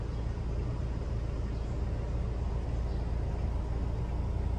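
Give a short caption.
Electric motor of the powered partition between the cab and rear cabin of a Toyota Hiace Commuter VIP conversion, running steadily as the panel rises to close.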